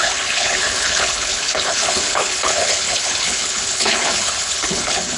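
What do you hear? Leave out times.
Large pieces of fish sizzling as they shallow-fry in oil in a metal pan.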